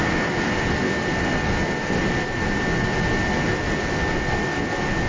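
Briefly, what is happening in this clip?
Running noise inside a Meitetsu 1200 series electric train cruising at close to 120 km/h: a steady rumble of wheels on rail and running gear, with a constant high whine that holds its pitch, the sign of an even top speed.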